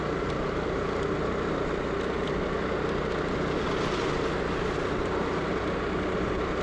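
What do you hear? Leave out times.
Honda scooter's engine running steadily at low road speed, heard from the rider's seat, along with road noise.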